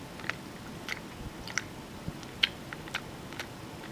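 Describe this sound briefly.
A long-tailed (java) macaque eating soft soup.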